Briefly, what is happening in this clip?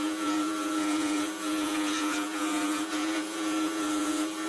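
Pégas 21-inch scroll saw running and cutting through a thick wooden disc with a fine fretsaw blade: a steady motor hum under the rasp of the reciprocating blade in the wood.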